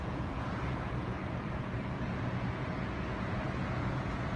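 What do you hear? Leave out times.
Constant urban background noise with a steady low mechanical hum, like traffic and building machinery.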